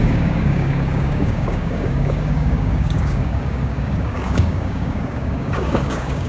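Steady rumbling noise of moving water and wind on the microphone beside a stream, with a couple of light knocks in the second half.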